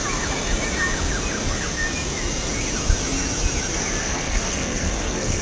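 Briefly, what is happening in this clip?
Forest ambience: a steady high insect drone with scattered short bird chirps.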